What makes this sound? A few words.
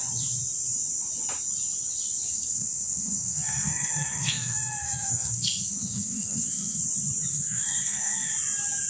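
bird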